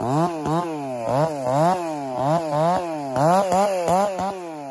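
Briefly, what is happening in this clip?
Two-stroke chainsaw running, its engine revved up and down over and over.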